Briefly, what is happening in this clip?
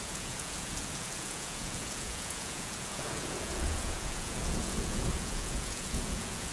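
Steady rain with rolls of thunder.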